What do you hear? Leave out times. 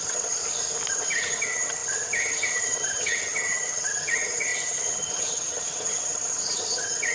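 Tropical forest insect chorus: a steady high-pitched drone.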